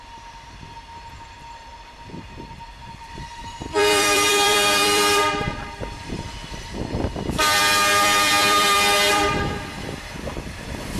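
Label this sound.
train horn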